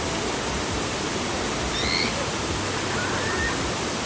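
Steady rush of water pouring over a stone weir into a shallow pool. A few faint, brief high calls rise over it about two and three seconds in.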